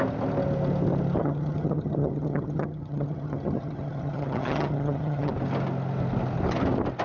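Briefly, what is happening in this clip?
Ford 2000 tractor's four-cylinder gas engine running steadily while the front loader works.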